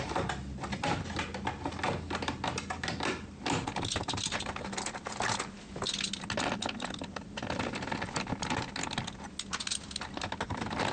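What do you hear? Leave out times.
Screwdriver unscrewing the small screws that hold the old speaker terminal block to the metal rear panel of a Pioneer SA-7800 amplifier, and the parts being handled: a run of irregular light clicks and taps.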